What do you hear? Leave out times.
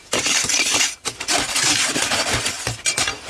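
Hand digging tools chopping into hard, dry earth: a rapid, uneven run of sharp strikes from more than one worker, with scraping of loosened dirt in between.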